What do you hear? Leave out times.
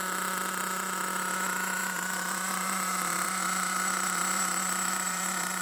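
HPI Trophy 4.6 Truggy's small nitro engine idling steadily at an even pitch, the car held up on a stand with its wheels off the ground while the brand-new engine is being run in.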